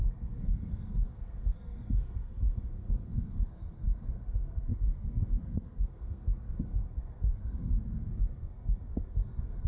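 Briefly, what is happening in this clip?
A woman's heartbeat heard through a stethoscope on the chest after light exercise: repeated low thumps with a whooshing murmur so strong that the separate heart sounds are hard to tell apart. The murmur is the turbulent blood flow of a diastolic murmur from a stiff left ventricle (diastolic dysfunction), with perhaps a little regurgitation.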